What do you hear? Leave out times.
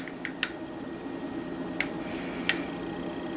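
Metal bar spoon stirring a cocktail in a stemmed martini glass, clinking lightly against the glass about half a dozen times at uneven intervals, over a steady low hum.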